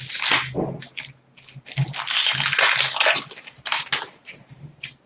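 A stack of hockey trading cards being shuffled and slid against one another by hand, in several short rustling, scraping bursts. The longest runs from about two seconds in to three and a half.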